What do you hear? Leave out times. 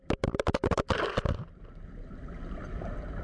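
Muffled underwater rushing and bubbling of churned canyon-pool water.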